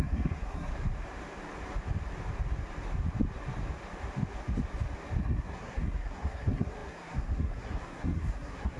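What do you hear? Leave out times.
Low, gusty rumble of moving air buffeting the microphone, swelling and fading irregularly.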